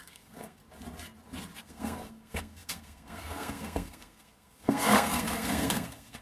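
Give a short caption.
Rusty metal German machine-gun ammunition box being handled: its lid and body scrape, rub and knock as it is opened, lifted and turned.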